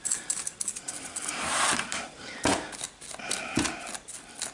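Scraping and scratching of a hand tool working through a mulberry bonsai's root ball and soil during bare-root repotting, with scattered clicks and one sharp click about two and a half seconds in.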